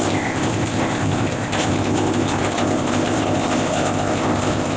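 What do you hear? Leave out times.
Steady light rain falling, an even hiss with scattered drop taps.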